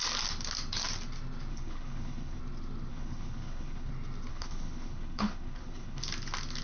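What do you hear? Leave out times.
Hockey card packs being opened and handled: wrappers crinkling and tearing.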